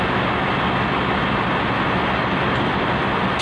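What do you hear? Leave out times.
Compressed-air hose hissing in several bursts.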